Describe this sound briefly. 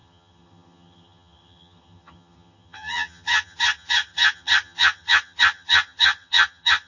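Turkey yelps.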